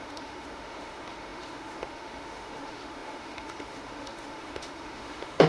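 Chopsticks ticking lightly against a porcelain bowl, then the bowl set down on a wooden table with a sharp knock near the end and a lighter knock just after, over a steady low hum.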